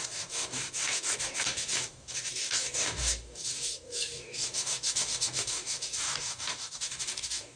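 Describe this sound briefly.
Charcoal scraping and rubbing on sketchbook paper, faint, in bursts of quick strokes with short pauses between them.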